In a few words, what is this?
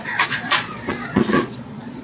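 spoon scraping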